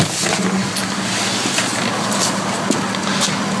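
A couple of sharp clicks, then a steady low hum inside the 1999 Toyota 4Runner's cabin from about half a second in, with a few faint ticks.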